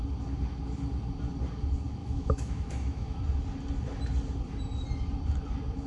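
Steady low background rumble, with a couple of faint clicks about two seconds in.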